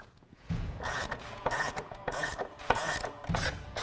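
Ratchet wrench with a T45 Torx bit loosening a motorcycle's rear-rack bolts: a short rasping stroke repeats about three times a second, starting about a second in.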